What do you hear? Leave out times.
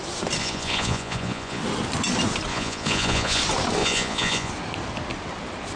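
Handling noises from fishing gear and a small rowing boat.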